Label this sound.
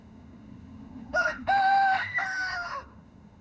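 chicken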